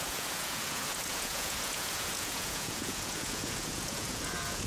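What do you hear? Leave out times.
Steady rain falling, an even wash of noise.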